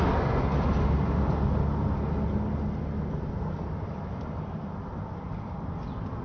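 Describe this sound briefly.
Highway traffic: motor vehicles passing close by over a steady road roar.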